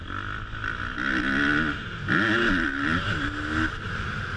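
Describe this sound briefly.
Motocross bike engine revving hard and rising in pitch again and again as it pulls through the gears, with the throttle shut off briefly several times, over a steady rush of wind noise.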